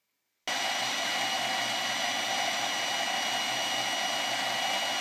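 Food processor motor running steadily with a high whine, its blade puréeing cooked chickpeas with tahini, lemon juice and garlic into hummus. It starts suddenly under a second in.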